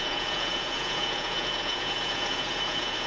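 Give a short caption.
Metal lathe boring a bore with a shop-made boring bar taking a 0.040-inch-deep cut: a steady cutting hiss with a constant high tone over the machine's running noise.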